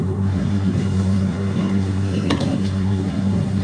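Steady low hum, with one short click about two and a half seconds in.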